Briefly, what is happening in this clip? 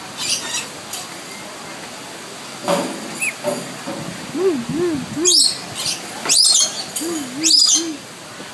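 Blue-streaked lory calling close to the microphone.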